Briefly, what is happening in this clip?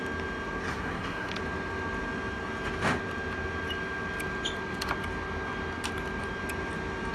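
Cables and connectors being handled, giving a few sharp clicks and light knocks.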